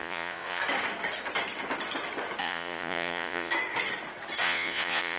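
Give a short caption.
Mess-hall meal clatter: plates, cups and cutlery clinking and scraping in quick, scattered knocks, with a low murmur of voices.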